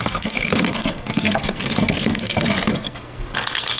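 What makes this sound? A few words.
rifle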